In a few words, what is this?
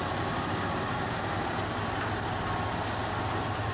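truck engine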